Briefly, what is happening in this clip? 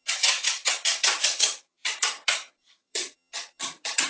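Small magnetic balls clicking sharply as they snap together and are pressed into strips and panels. The clicks come in quick runs.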